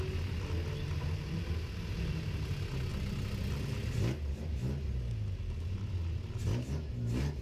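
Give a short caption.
A stripped-out race car's engine heard from inside the cabin, revving up and down over and over. A few short knocks come through as the car moves.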